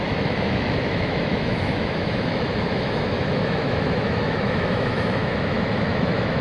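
Dettifoss waterfall's huge volume of water plunging over the falls: a dense, steady rush with a deep rumble beneath, unchanging in level.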